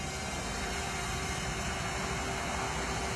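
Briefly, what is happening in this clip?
Small quadcopter drone's propellers running with a steady multi-tone whine.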